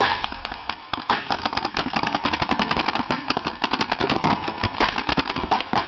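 Paintball markers firing in rapid, irregular strings of sharp pops.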